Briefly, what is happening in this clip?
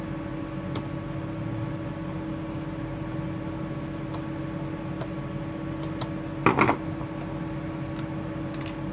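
Screwdriver working at the tight brass nut on a vacuum motor's aluminium impeller: a handful of scattered sharp clicks and knocks, about five in all, over a steady low hum.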